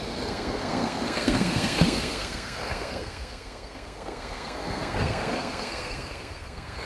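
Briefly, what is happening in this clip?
Small waves washing and breaking on a sandy shore, with wind buffeting the microphone in stretches.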